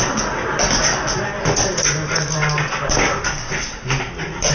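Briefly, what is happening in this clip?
Small dog panting quickly and whining while it jumps up in play.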